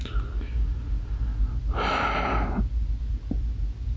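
A man's faint sigh, one long breathy exhale about two seconds in, a sign of his annoyance. A low steady hum lies underneath.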